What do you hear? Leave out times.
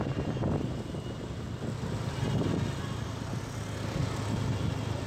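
Street traffic: motorcycle and auto-rickshaw engines running close by, a steady low engine hum that swells louder a few times.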